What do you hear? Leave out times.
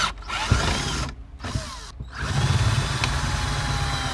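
Cordless drill boring holes in a plastic dash console panel. It runs in three short spurts with the motor pitch rising and falling.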